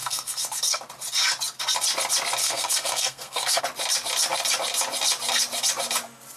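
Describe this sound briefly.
A wood lathe runs steadily with a turning tool cutting the spinning wooden blank.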